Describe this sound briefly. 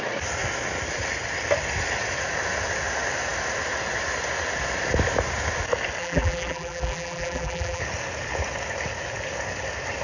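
Bacon strips frying in a pan of bubbling rendered fat, a steady sizzle.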